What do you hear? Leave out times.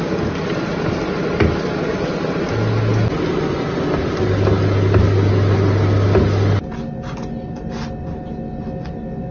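Egg frying in a pan on an induction hob: a steady sizzle.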